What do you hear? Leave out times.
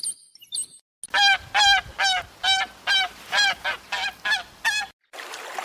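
A run of different animal calls cut one after another. It opens with a wild pig's calls, goes through several other calls (a loud low call, short mid-pitched calls, high-pitched calls, a rhythmic series) and ends with a few short, rising tree-frog croaks.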